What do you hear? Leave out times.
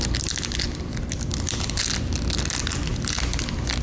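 Crinkling and rustling of a grinder pump's data tag being handled and worked onto its power cable, with many small irregular clicks and crackles close to the microphone.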